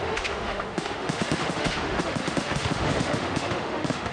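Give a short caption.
Professional fireworks display: aerial shells and comets firing and bursting in a dense, rapid stream of bangs.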